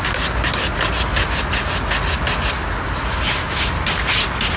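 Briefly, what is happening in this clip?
A wooden-backed shoe brush scrubbed briskly back and forth over a polished black leather shoe, buffing the wax: a continuous run of quick rubbing strokes.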